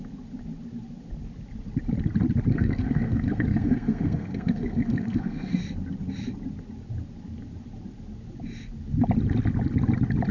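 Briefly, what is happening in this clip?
Scuba diver breathing through a regulator underwater.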